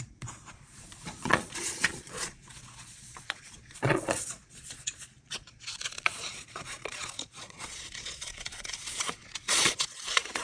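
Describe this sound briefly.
Close-up paper and sticker handling while decorating a journal: stickers and paper scraps peeled, rustled, slid and pressed down, with crinkling, scraping and a few sharp taps.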